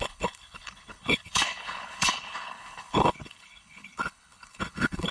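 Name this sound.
shotgun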